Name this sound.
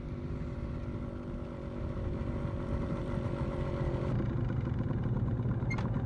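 motorcycle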